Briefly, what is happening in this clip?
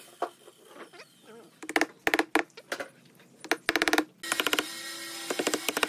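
Wooden mallet tapping small wooden blocks down onto a glued board.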